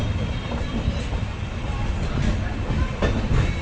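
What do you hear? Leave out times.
Passenger train coach running at speed, its wheels clattering over rail joints and points with a steady rumble underneath.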